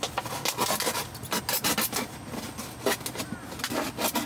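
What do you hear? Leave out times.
Plastic PET water bottle crackling and scraping in irregular bursts as it is cut down into a funnel.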